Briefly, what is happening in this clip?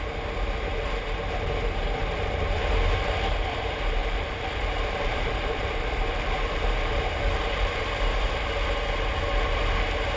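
Motorcycle engine running steadily while riding along a road at moderate speed, with wind and road rumble on the helmet-mounted camera's microphone.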